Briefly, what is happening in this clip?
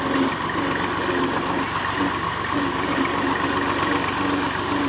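Farm tractor's diesel engine running steadily under way, heard from the driver's seat close to the exhaust stack.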